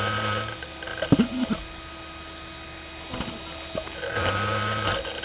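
A landed DJI Phantom quadcopter giving two short buzzing bursts about four and a half seconds apart, over a faint steady whine.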